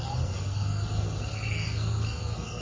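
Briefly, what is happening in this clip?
Outdoor ambience.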